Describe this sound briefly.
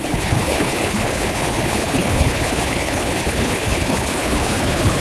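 Shallow stream rushing and splashing over and between rocks.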